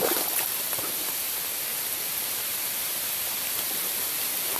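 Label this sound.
footsteps in mud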